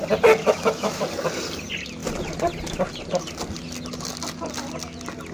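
Aseel chickens clucking. Over the first half there are short clicks and rustles from a plastic packet of whole mung beans being opened and poured into a steel bowl of millet.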